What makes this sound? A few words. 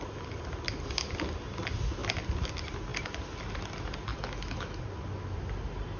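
spoon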